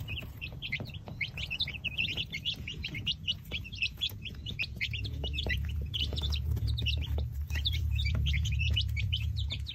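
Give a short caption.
Silkie and Ameraucana chicks peeping.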